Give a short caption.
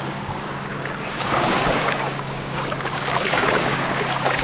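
Shallow water splashing as a snook held by the tail at the surface kicks and thrashes free on release, with a steady low hum underneath.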